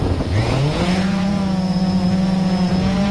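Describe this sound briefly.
A motor running very close to the microphone starts abruptly.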